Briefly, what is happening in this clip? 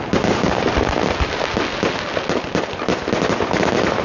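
Fireworks display of aerial shells bursting.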